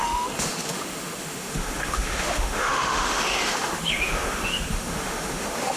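Water sloshing and swirling around the legs of an angler wading through a river, with a louder splashy stretch about halfway through, while birds chirp in the trees.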